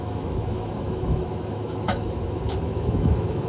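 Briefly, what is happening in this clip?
Steady low machine hum.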